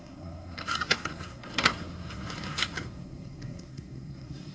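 A few light clicks and taps, about one, two and three seconds in, from a gel blaster's motor and wiring being handled and seated in its open plastic housing.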